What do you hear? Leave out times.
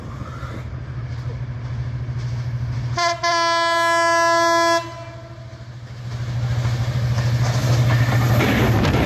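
Bangladesh Railway diesel locomotive approaching.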